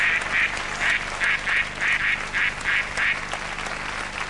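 A white domestic duck quacking: a run of about ten short quacks, roughly three a second, that stops after about three and a half seconds.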